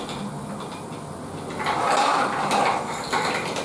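Metal cocktail shaker full of ice tilted to pour into shot glasses: a short clatter of ice sliding and rattling inside the shaker about two seconds in, with lighter rattling for a moment after.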